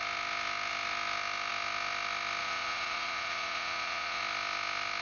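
JM-8817 cordless handheld tire inflator running steadily while pumping up a car tire toward its 42 psi auto-stop, a faint, even motor hum with a steady whine.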